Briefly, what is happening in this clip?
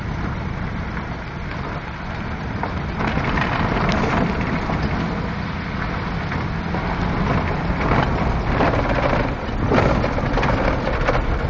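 Vehicle driving on a gravel road, heard from inside the cab: a steady low road rumble with tyres crunching over loose gravel and frequent sharp clicks and rattles.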